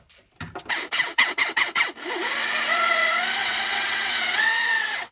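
Cordless drill: a quick run of clicks from the keyless chuck, then the drill motor running for about three seconds with a wavering whine, stopping briefly near the end and starting again.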